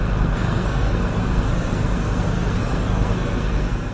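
Steady outdoor background rumble with a faint hiss, even throughout, with no distinct events.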